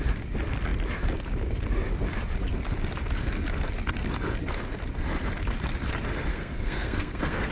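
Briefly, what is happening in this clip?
Wind buffeting the microphone over the rumble of mountain bike tyres rolling fast down a dirt trail, with scattered small clicks and knocks from the bike over the rough ground.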